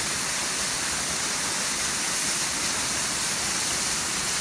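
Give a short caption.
Rifle Falls, a waterfall whose several streams pour over a cliff into pools below, making a steady, unbroken rush of falling water.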